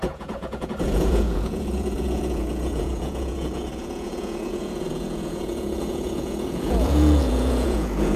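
A 2006 Kawasaki STX-15F jet ski's four-stroke engine is cranked on the starter, catches about half a second in, and then idles steadily on its trailer, out of the water. It is being run to warm the oil before an oil change. The engine note rises briefly about six and a half seconds in.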